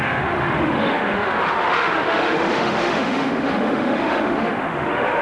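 Jet noise of a Panavia Tornado F3's twin RB199 turbofans as the fighter banks and passes overhead: a loud, steady rush with slowly sweeping, wavering tones through the middle, growing brighter partway through.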